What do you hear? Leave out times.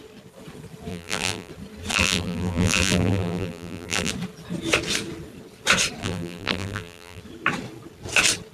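Kitchen knife slicing large green chillies on a wooden cutting board.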